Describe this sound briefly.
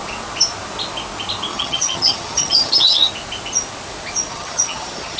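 A first-year goldfinch × canary hybrid (mule) singing.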